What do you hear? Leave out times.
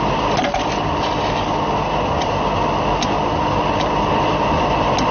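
Steady machinery hum with a hiss inside a submarine.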